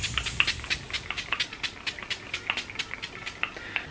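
Face setting spray being spritzed onto the face in a quick run of short pumps, about five or six a second.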